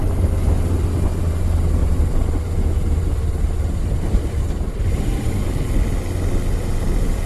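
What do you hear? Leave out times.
Motorcycle engine and wind rush at road speed, picked up by a lavalier microphone inside the rider's helmet. The engine note drifts slowly up and down under a steady, heavy rumble of wind and road noise.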